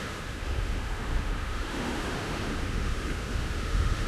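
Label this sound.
ocean waves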